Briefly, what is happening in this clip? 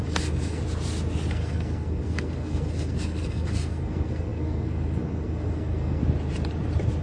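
Steady low hum of a car interior, with light rustling and clicks of a plastic sauce packet and tray as cheese is crumbled onto a Lunchables mini pizza.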